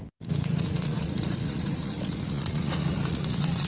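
Electric arc welding on a truck trailer's steel side rail: steady crackling and sizzling of the arc with a low hum underneath, starting about half a second in. A single sharp metal knock comes right at the start.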